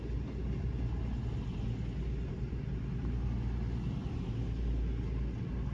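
Two coupled CrossCountry diesel multiple units, a Class 220 Voyager and a Class 221 Super Voyager, running close by with their underfloor diesel engines giving a loud, steady low drone.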